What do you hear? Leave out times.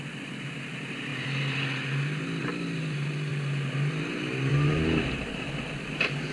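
A motor vehicle engine running, its pitch rising a few times as it speeds up.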